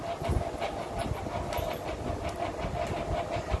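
Electric fan running: a steady hum with an uneven low rumble of its air buffeting the phone's microphone.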